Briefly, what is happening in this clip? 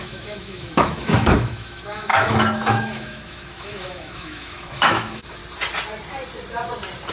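Dishes and utensils being handled in a kitchen: scattered clinks and knocks of bowls and a spoon.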